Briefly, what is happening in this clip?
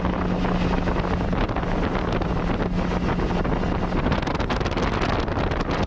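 Yamaha MT-09 Tracer's three-cylinder engine running at a steady road speed under heavy wind rush on the microphone while riding.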